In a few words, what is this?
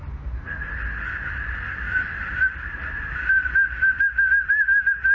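whistle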